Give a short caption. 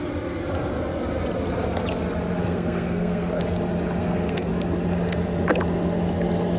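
A steady low motor hum, like a boat engine running, with faint small splashes and drips of water as a musky is held in the water to revive.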